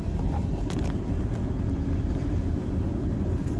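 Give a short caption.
Freight train rolling past: a steady low rumble of the cars on the rails with scattered sharp clicks from the wheels, heard from inside a car.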